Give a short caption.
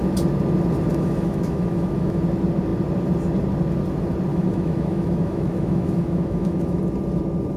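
Airbus A320 cabin noise while taxiing: the engines' steady low hum at taxi power, with a slow regular throb in it and a faint steady whine above.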